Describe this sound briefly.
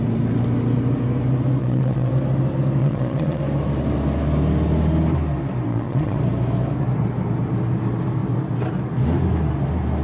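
Lada 2104's engine and road noise heard from inside the cabin while driving.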